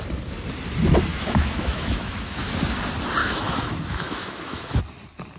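Canvas tarp rustling and brushing under a hand, with two louder thumps about half a second in. The rustling stops suddenly about four and a half seconds in, leaving a few soft knocks.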